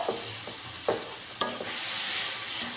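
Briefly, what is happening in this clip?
Ground meat sizzling steadily in hot oil in a wok.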